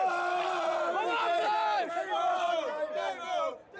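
A small group of football fans shouting and chanting together in celebration. Several men's voices overlap, loud, with held cries that fall off in pitch at their ends.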